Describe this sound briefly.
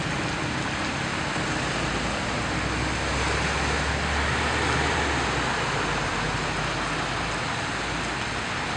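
Steady heavy rain with traffic driving through a flooded street: engines running and tyres splashing through standing water.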